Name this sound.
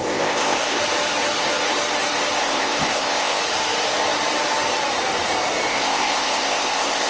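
rushing noise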